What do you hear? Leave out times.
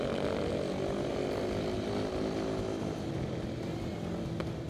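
Single-cylinder speedway bike engines running hard, heard from on board one of the bikes, their revs rising and falling through the bend.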